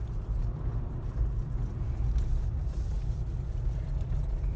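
Steady low rumble of a Jeep's engine and tyres on the road, heard from inside the cabin while driving.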